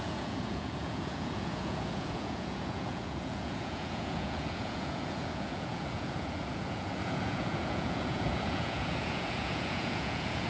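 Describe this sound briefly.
Heavy ocean surf breaking and washing into a rocky cove.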